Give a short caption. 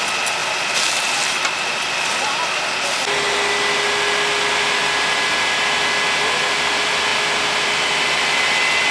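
Fire engines' engines and pumps running steadily, with scattered sharp clicks and indistinct voices over them.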